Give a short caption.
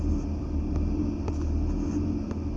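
Maruti Alto engine running at a steady fast idle of about 1600 rpm, heard as a low rumble.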